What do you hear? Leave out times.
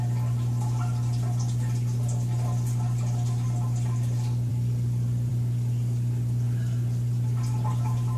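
Quaker parrot (monk parakeet) crying softly like a human infant: faint broken calls.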